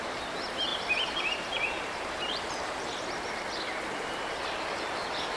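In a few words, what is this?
river water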